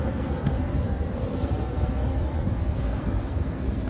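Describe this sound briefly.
Street traffic at night.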